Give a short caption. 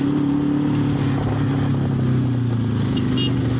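Motorcycle engine running under way, its note rising and falling with the throttle, over steady wind and road rush.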